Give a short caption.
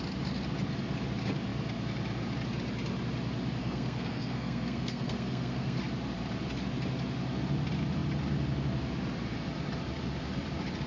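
1949 Bombardier B12 snow bus travelling across the ice, heard from inside its cab.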